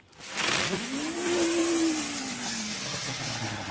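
Wilde Hummel ground-spinner firework burning: a loud hissing jet with a humming whirr that climbs in pitch over the first second, then slowly sinks, and stops just before the end.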